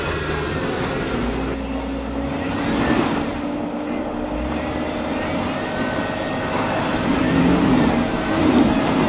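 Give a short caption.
Jeep Wrangler JK engine working under load as it crawls up a rocky ledge, its revs rising and falling.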